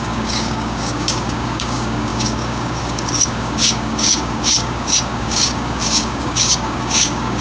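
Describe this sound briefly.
Aluminium nut being turned by hand on a triple-lead threaded aluminium bolt.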